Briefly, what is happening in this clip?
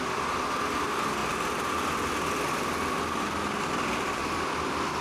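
Several go-karts' small engines running together around an indoor track hall, a steady overlapping drone that swells and eases a little as karts pass.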